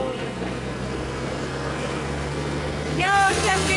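Bus engine running steadily, heard from inside the moving bus with road noise. A voice calls out briefly about three seconds in.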